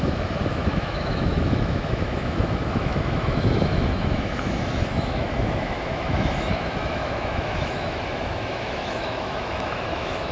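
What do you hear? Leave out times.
Boeing 777 jet engines running as the airliner taxis, a steady rumble and hiss. It grows louder.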